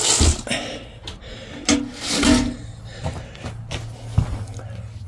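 A galvanized metal chicken feeder full of pellets being handled, with a scrape near the start and a louder knock about two seconds in.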